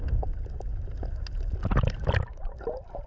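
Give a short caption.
Sea water sloshing, gurgling and bubbling around an action camera dipping in and out of the surface.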